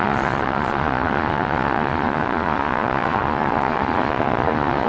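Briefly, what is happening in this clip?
Jet aircraft engines across an airport, a steady, even roar with no clear rise or fall.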